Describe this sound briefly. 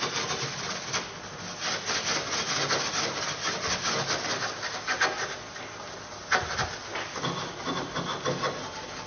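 The underside of a steel cowl hood being scuffed by hand with an abrasive, heard as continuous back-and-forth rubbing strokes with a few brief pauses. The scuffing prepares the surface so the paint will hold.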